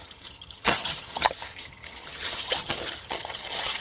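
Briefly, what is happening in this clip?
Plastic packaging crinkling and rustling as it is handled, broken by irregular sharp taps and clicks.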